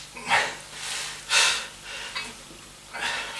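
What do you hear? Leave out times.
A man's hard, noisy breaths of effort during repetitions of a lying barbell triceps extension.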